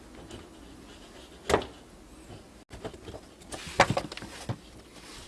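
Plastic drain fittings being handled and pushed together: a corrugated plastic overflow hose fitted onto a sink drain's side outlet by gloved hands, giving scattered light clicks and knocks, the sharpest about one and a half seconds in and again about four seconds in.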